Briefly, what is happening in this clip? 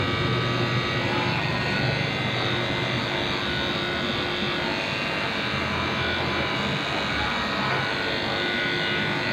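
Electric dog grooming clippers running steadily as they shave down a dog's coat.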